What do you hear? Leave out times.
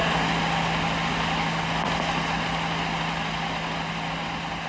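Electric guitar's last notes ringing out and slowly fading away, with a steady low tone held underneath.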